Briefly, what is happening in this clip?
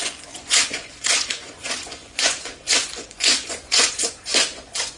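Close-up mouth sounds of a person eating chicken and rice with her fingers.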